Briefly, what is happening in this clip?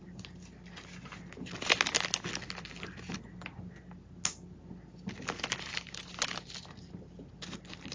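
Thin clear plastic bag crinkling and rustling in the hands as it is opened to unpack a metal cabinet hinge.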